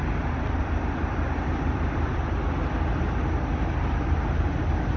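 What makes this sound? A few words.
diesel locomotive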